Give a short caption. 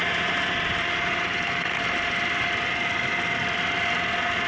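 6x5-inch DC solar water pump running steadily: an even motor whine and hum, with a few sharp clicks along the way.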